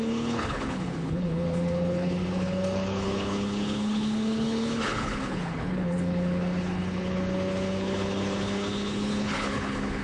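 Toyota Supra MK4's tuned turbocharged straight-six pulling through the gears: the engine note climbs slowly, drops sharply at a gear change about a second in and again about five seconds in, each time with a brief hiss, then holds steady.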